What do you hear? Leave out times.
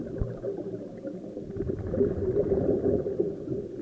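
Scuba divers' exhaled air bubbling out of their regulators underwater.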